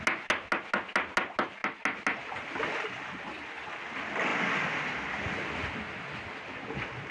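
Rapid, even knocking, about four to five knocks a second, which stops about two seconds in. It is followed by a steady rushing of sea water.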